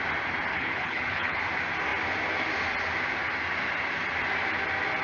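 Freight train's tank cars and covered hopper cars rolling slowly past: a steady rumble and hiss of steel wheels on rail, with a few faint clicks.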